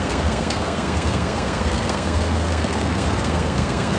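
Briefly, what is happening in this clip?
Steady rain falling, a constant hiss with the scattered ticks of individual drops hitting a surface.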